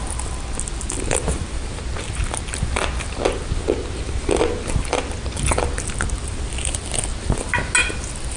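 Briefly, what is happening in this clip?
Close-miked eating of chicken wings and stewed eggplant: moist chewing broken by crisp bites and crackles, with one sharp crack.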